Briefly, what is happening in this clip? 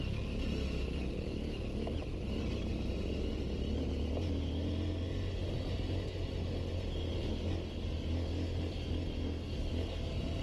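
Honda CRF150L's single-cylinder four-stroke engine running under way, heard on board, its note shifting up and down with the throttle as the bike is ridden along a dirt trail.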